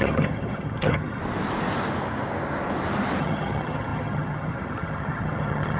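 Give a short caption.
Steady low rumble of a car.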